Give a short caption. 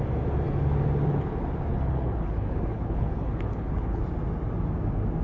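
Steady engine and road noise heard inside the cabin of a Renault Espace on the move.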